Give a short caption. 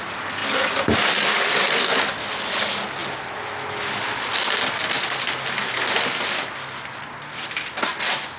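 Clear plastic bag around a portable generator rustling and crinkling in irregular bursts as the bagged generator is handled and lifted out of its cardboard box.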